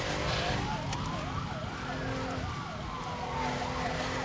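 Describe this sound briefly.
Police sirens heard from inside a moving car.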